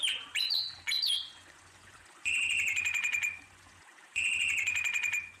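Malaysian pied fantail singing: a few quick, squeaky notes that swoop up and down, then two rapid trills of even notes, each lasting about a second and a half.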